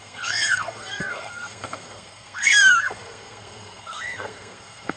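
Newborn kittens mewing: four short, high, thin calls, each rising and then falling in pitch, the loudest about two and a half seconds in. A single sharp click near the end.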